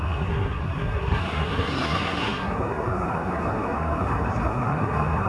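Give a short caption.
Steady drone of a jet airliner in flight.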